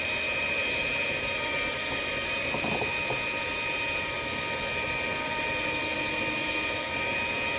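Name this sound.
hand mixer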